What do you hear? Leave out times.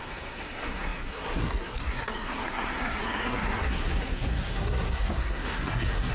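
Mountain bike riding over a rough dirt trail.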